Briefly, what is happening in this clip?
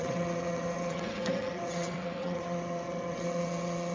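Hydraulic scrap-metal briquetting press running: a steady hum from its hydraulic power unit, with a few short knocks from the press.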